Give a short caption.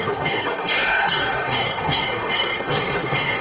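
A dhol band playing.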